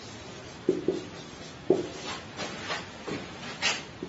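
Marker pen writing on a whiteboard: several faint, short strokes and squeaks, spaced irregularly.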